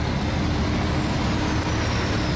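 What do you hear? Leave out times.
Honda CBR1100XX Super Blackbird's inline-four engine idling steadily.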